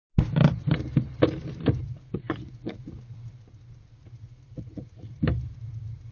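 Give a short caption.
Barn owl moving around inside a wooden nest box, its feet and body knocking and scuffing on the box and floor litter.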